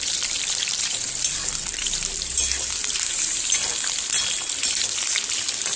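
Raw jackfruit pieces sizzling and crackling in hot oil in a steel kadhai, with a spatula turning them and clicking against the pan a few times.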